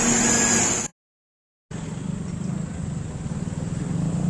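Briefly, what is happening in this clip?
Steady hum and hiss inside a commuter train car standing with its doors open.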